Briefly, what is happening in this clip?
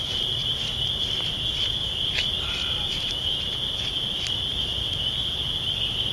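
A steady, high-pitched chorus of night insects trilling without a break. Scattered sharp crackles and snaps come from a small fire of sticks and pine straw as it burns and is tended.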